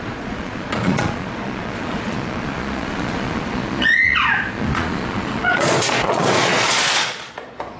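Rubber straps that hold a wooden frame together, strained by hand: a loud squeak falling in pitch about three and a half seconds in, then about a second and a half of loud, noisy rattling and scraping as the stretched rubber gives way and the frame comes apart.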